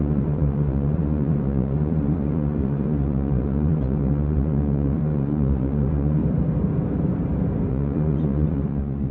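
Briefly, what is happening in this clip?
Steady cabin noise inside an Airbus A320 in descent: an even rumble of airflow and engines, strongest in the low range, with a faint steady hum.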